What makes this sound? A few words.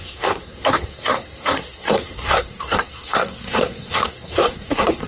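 butter churn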